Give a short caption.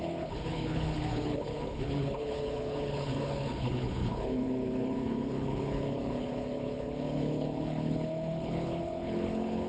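Opel Kadett C race car's engine at high revs, heard from inside the cabin during a hill-climb run.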